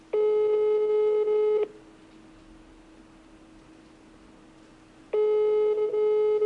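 Ringback tone of an outgoing call heard through a smartphone's speaker: two long rings, each about a second and a half, about five seconds apart, the called line ringing and not yet answered. A faint steady hum runs underneath.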